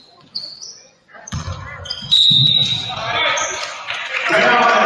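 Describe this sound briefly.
Indoor basketball play on a hardwood court: the ball bouncing, sneakers squeaking in short high chirps, and players' and spectators' voices echoing in the gym.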